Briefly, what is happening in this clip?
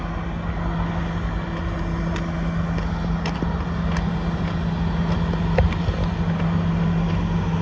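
A steady low mechanical hum, like a running engine or machinery, holding an even pitch and growing slightly louder, under a rushing background noise with a few scattered sharp clicks.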